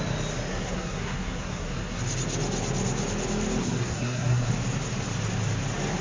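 A small metal flashlight part rubbed rapidly back and forth on a sheet of sandpaper, a quick repeated scratching that sets in about two seconds in, over a steady low rumble.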